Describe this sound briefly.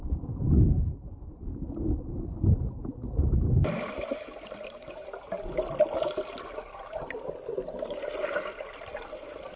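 Muffled underwater sound picked up by an action camera while snorkeling: irregular low rumbles and sloshing of water as the swimmer moves.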